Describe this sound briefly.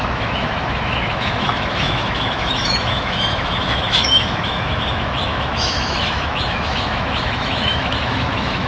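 Outdoor background: a steady rush of noise with scattered short bird chirps.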